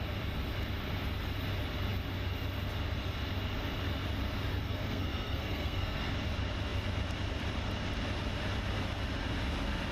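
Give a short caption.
Freight cars rolling past and clattering over the rails.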